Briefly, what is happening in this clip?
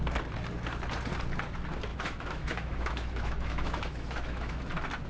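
Footsteps and clothing rustle of a small group walking close together on pavement, with handling noise on a handheld camera: a dense run of irregular clicks and scuffs over a low rumble.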